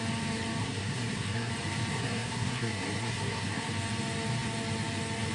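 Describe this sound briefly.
A steady machine drone, like an electric motor or fan running, with several steady tones over a rushing noise.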